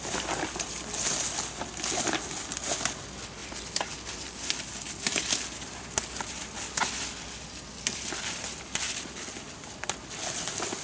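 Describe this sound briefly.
Leaves rustling and leaf stems snapping as leaves are picked by hand from a leafy sapling: a run of irregular crackles and snaps.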